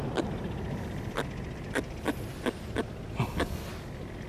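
Irregular sharp taps and clicks, about eight over a few seconds, as a freshly caught juvenile giant trevally with a metal jig hooked in its mouth is handled and set down on rocks. Under them runs a steady low rumble.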